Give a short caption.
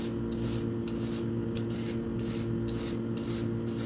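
Vegetable peeler scraping down a raw carrot, shaving it into ribbons.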